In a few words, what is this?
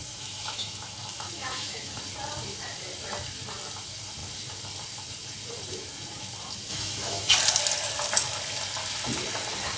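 deep frying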